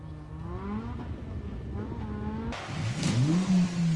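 Citroën C2 VTS rally car's engine revving hard as it accelerates, its pitch climbing through the gears. About two-thirds in it becomes much louder, rising and then falling.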